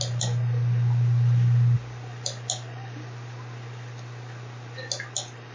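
Computer mouse clicking, three times, each a quick press-and-release double click about two seconds apart. A faint low hum swells underneath and stops abruptly about one and a half seconds in.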